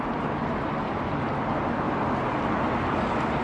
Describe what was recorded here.
Recording of birds flying and squawking, various groups chattering, different vehicles driving by, engines, baby stroller over cobblestone, kids chatting, banners flying in wind attached to a rope, car door slams.